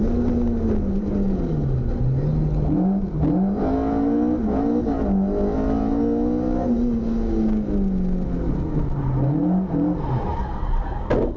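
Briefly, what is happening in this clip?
Ford Escort RS1800's Cosworth BDA twin-cam four-cylinder engine heard from inside the cabin at speed. The engine note falls.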